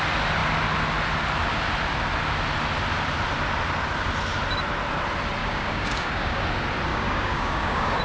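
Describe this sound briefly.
Cars' tyres hissing on a wet road in a steady wash of traffic noise.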